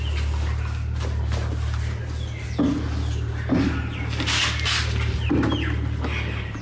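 Birds clucking and calling in short bursts, with sharp knocks about two and a half, three and a half and five and a half seconds in as a paintbrush is dipped into a plastic paint bucket. A low steady hum runs underneath.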